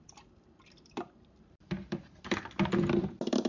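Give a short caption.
Scattered close-up taps, knocks and clicks of hands handling a plastic blender cup, a plastic tub of strawberries and a kitchen knife on a wooden cutting board.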